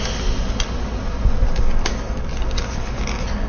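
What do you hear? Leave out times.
Items being handled and rummaged through during a hand-luggage search: a few scattered sharp clicks and light rustling.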